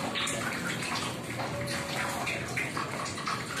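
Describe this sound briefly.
Small splashes of water as dough balls are dipped in a tub of water, mixed with a scatter of light rustles and taps as they are rolled in sesame seeds and set down on plastic plates.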